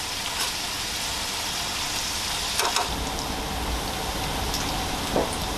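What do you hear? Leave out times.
Sliced onions and diced bacon sizzling in olive oil in a frying pan, with metal tongs clicking and scraping against the pan as they are stirred.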